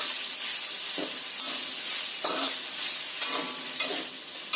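Chicken, shallots and dried chilies sizzling in hot oil in a wok, with a steady hiss, while a metal wok spatula scrapes and tosses them, a stroke roughly once a second.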